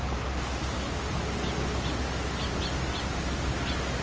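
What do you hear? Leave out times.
Outdoor background rumble and hiss.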